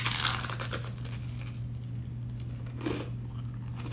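A crunchy bite into a fried crab rangoon: a loud, crackly crunch of the fried wonton wrapper lasting under a second, then quieter chewing with another short crunch about three seconds in.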